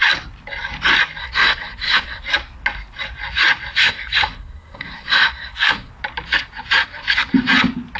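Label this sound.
drawknife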